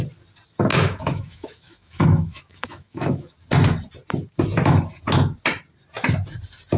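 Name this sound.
knocking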